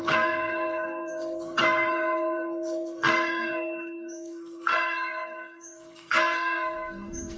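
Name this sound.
church bell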